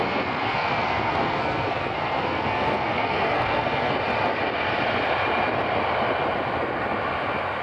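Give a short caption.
Airbus A320-family twin jet's engines spooling up to takeoff thrust.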